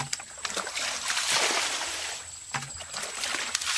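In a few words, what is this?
bucket splashing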